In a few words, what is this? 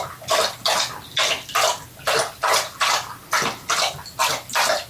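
dog drinking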